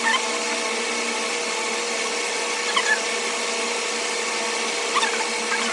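A steady machine hum with a few short, high chirps over it, about half a second in, midway and near the end.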